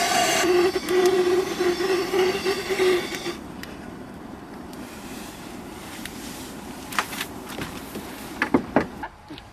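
A small electric motor whirs steadily for about four seconds and then stops, followed by a few sharp clicks and knocks.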